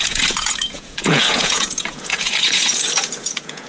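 Hand digging tool scraping and raking through dump soil packed with broken glass and crockery, giving a run of irregular clinks and gritty scrapes.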